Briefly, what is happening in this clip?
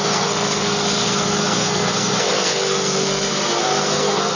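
The 18 HP Vanguard engine of a Grillo G131 walk-behind tractor running at working speed, driving a Caravaggi BIO 150 chipper shredder as branches are fed through. The engine note is steady.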